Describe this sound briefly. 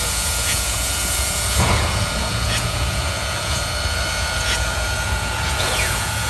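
Steam locomotive at low speed or standing, with a steady hiss of steam and scattered clanks and clicks from the engine.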